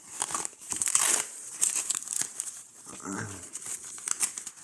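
Plastic film and foam packing wrap crinkling and tearing in irregular bursts as it is pulled off a boxed kit. A short low hum comes about three and a half seconds in.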